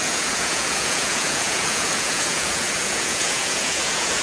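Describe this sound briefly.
Steady rush of flowing river water, with scattered crackles and snaps of footsteps on dry leaves and twigs.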